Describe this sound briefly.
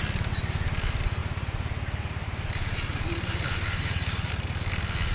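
Fishing reel being cranked as line is wound in: a faint mechanical whirring and clicking that starts and stops in stretches.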